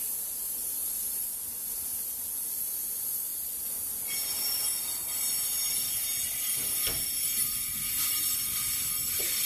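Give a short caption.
Korail 361000-series electric commuter train running into the station, its wheels squealing and rumbling on the rails, with a few rail-joint clacks.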